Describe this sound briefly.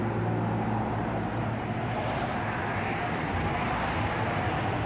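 LA Metro Siemens P2000 light rail train pulling out of the station and passing close by, its electric drive giving a whine that rises in pitch as it picks up speed, over steady freeway traffic noise.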